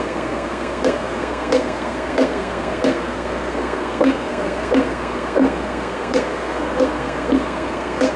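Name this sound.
clicks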